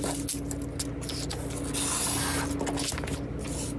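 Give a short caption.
Sheets of kraft paper handled on a cutting mat: repeated rustling swishes as they are folded, slid and squared up, with sharp crinkles and taps, all sped up to double speed. A faint steady hum runs underneath.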